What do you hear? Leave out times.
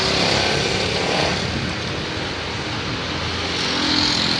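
Road traffic and vehicle engine noise heard while riding along a street, with wind on the phone's microphone.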